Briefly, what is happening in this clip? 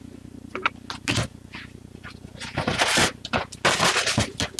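Paper towel being wiped and rubbed across a hard craft board, with light clicks and taps of a plastic card.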